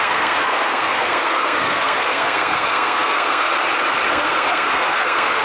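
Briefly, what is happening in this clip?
A waterfall rushing steadily: an even, unbroken roar of falling water.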